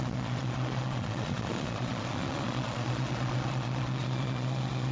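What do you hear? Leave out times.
Liebherr R 976 crawler excavator's diesel engine and hydraulics working steadily as it digs and loads a dump truck, with a thin high whine over the engine note.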